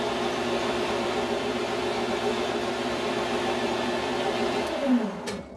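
Grizzly G0602 metal lathe running steadily with a steady motor hum while a quarter-inch twist drill in the tailstock chuck bores the centre hole. About five seconds in, the lathe is switched off and the motor winds down, its hum falling in pitch, followed by a few clicks.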